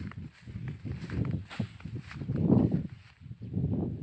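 Footsteps pushing through tall grass, with stalks swishing against the legs: an uneven run of dull steps, about two or three a second.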